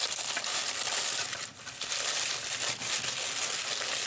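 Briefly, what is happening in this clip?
Tissue paper crinkling and rustling as it is unfolded by hand.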